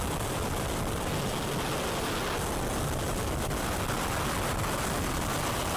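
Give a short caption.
Steady, loud wind noise on an on-ride camera as the Formula Rossa train, an Intamin hydraulic-launch roller coaster, runs through its course at high speed, with a low rumble of the train on the track underneath.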